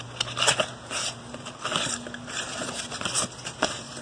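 Stack of old cardboard baseball cards being thumbed through by hand: light, scattered flicks and rustles of card sliding against card.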